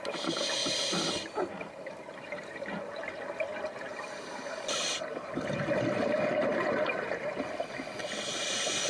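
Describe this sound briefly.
Scuba diver breathing through a regulator underwater: short hissing inhalations alternate with longer bursts of bubbling exhalation, a few slow breaths in all.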